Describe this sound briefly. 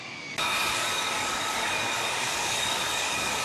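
F-35B Lightning II jet engine noise, spliced from several shots: a loud rushing blast.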